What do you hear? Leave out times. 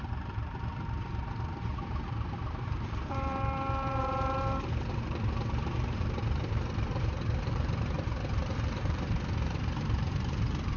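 ČSD class 751 diesel locomotive hauling a freight train: its six-cylinder diesel engine runs with a steady low beat, growing louder as it nears.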